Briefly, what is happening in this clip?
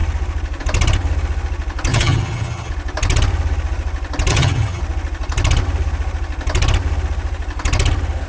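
Ford 3600 tractor's three-cylinder diesel engine idling, heard at the outlet of its upright exhaust stack.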